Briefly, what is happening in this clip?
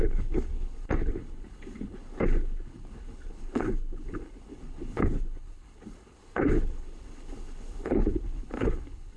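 Small waves slapping against the hull of an inflatable paddle board.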